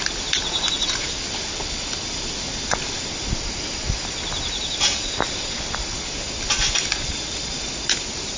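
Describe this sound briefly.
Repeated sharp clicks of a gas lighter's piezo igniter, pressed again and again at irregular intervals, failing to light a tealight in a candle lantern. Faint insect trills in the background.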